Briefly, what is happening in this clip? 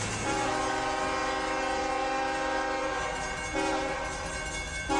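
Horn of a CSX GE Evolution Series diesel locomotive at the head of a coal train, sounding a steady multi-note chord in a series of long blasts with brief breaks as the train approaches. The low rumble of the train runs beneath and shows through in the breaks.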